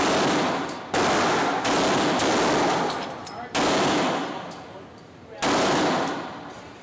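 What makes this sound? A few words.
pistol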